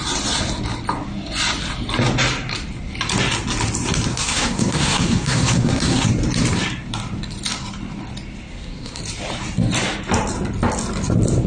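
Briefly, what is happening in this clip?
Sandpaper rubbed back and forth in quick strokes over the plastic cable sheaths and entry ports of a fiber optic splice closure, roughening them so the heat-shrink sleeve will seal. There are a few brief lulls between bouts of rubbing.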